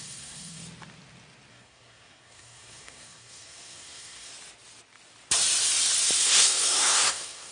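Air hissing loudly out of a punctured tire, a sudden burst lasting nearly two seconds that starts about halfway through and then cuts off.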